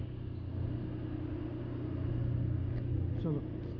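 Steady low hum of a running motor. A short spoken word comes near the end.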